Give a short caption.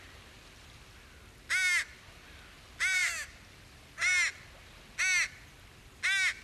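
Fledgling crow begging.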